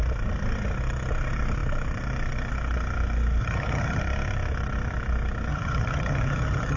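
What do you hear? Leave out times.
ATV engine running as the quad drives over a rough forest trail.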